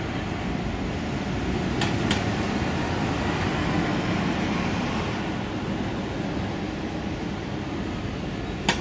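Road traffic at a busy city junction: London double-decker buses, a lorry, vans and cars running and pulling through, a steady rumble that swells a little about halfway through. A few short clicks about two seconds in and a sharp knock near the end.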